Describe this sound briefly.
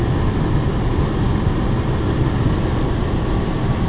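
Steady low rumble inside a truck's cab with the engine running.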